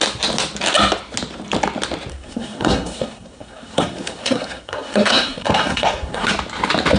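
Cardboard shipping box being handled and opened by hand: an irregular run of taps, scrapes and rustles of the cardboard flaps and packaging, with a few louder knocks.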